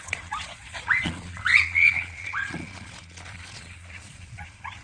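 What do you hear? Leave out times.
American Bully puppies yipping as they play-fight: a string of short, high, rising yips.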